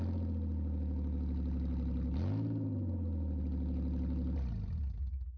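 Infiniti G35's 3.5-litre V6 idling super loud with no exhaust past the test pipes, the catalytic converters removed. One quick rev blip about two seconds in, then the engine sound stops a little before the end.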